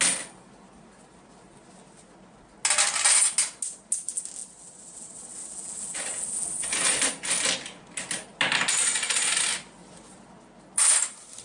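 Metal coins clinking and rattling together in several separate bursts, with a high metallic ring, as they are handled and added as weight to a small steel vessel.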